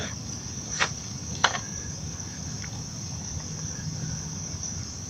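Crickets trilling steadily and faintly in a high band, with two small clicks about a half and one and a half seconds in.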